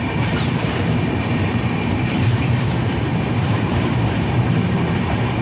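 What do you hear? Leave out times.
Indian Railways passenger coach running on the track, a steady rumble with wheels clicking over rail joints, heard through an open coach window as the train draws slowly into a station.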